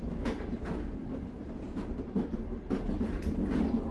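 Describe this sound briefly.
Freight train cars rolling past: a steady rumble with steel wheels clicking irregularly over the rail joints.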